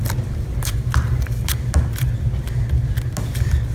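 Green slime being squeezed and kneaded in a hand, giving off irregular small clicks and pops, the sharpest about one and two seconds in, over a low handling rumble.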